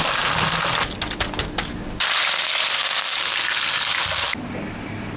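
Food sizzling in a hot frying pan, heard in two stretches of about one and two seconds, each starting and stopping abruptly.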